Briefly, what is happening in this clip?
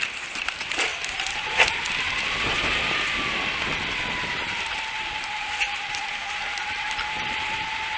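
Mountain bike ridden along a tarmac street.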